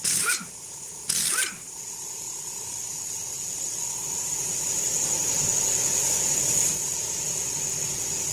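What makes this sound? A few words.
impact wrench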